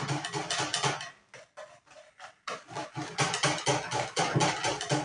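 Hand whisk beating thick pancake batter in a plastic bowl: quick, rapid strokes, pausing for about a second a couple of seconds in, then going on.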